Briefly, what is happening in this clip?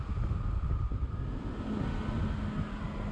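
Open-top double-decker bus running along a country road, heard from the open top deck with wind buffeting the microphone over a steady engine drone.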